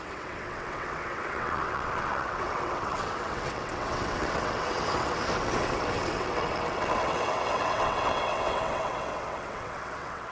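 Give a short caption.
JR Freight EH500 electric locomotive and a Shiki heavy-load freight car passing close by.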